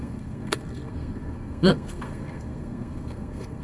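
A person chewing a mouthful of soft toast, with small mouth clicks over a steady low background hum, and one short voiced 'mm' about two seconds in.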